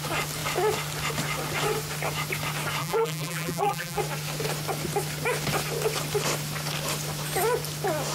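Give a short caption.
Three-day-old flat-coated retriever puppies squeaking and whimpering as they nurse, with many short, high, wavering calls coming in quick irregular succession. A steady low hum runs underneath.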